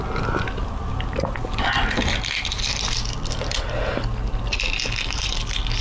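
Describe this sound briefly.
Close-miked eating of a boiled fertilized egg (huozhuzi).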